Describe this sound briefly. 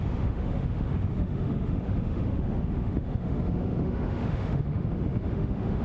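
Camera drone's electric motors and propellers running steadily, heard from the camera on the drone itself, their pitch drifting up and down as it manoeuvres.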